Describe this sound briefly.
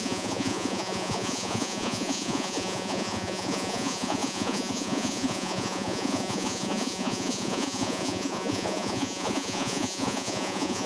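Mumbai suburban electric local train (Central Railway EMU) running past, its wheels going steadily over the rails.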